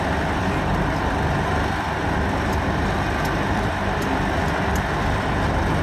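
Steady city street ambience: a low rumble of traffic with a hiss over it, and a few faint clicks.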